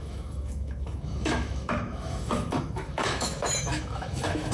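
Spanner clinking and knocking against the motor-mount bolts of a Harrison 140 lathe as they are slackened: several separate metal clinks, the loudest about three seconds in with a short ring.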